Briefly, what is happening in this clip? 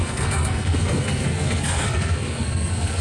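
Double-stack intermodal freight train's loaded well cars rolling past close by: a steady rumble of steel wheels on the rails.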